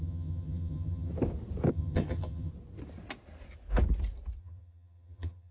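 Keys jangling with several sharp clicks, then a car door shutting with a deep thump about four seconds in.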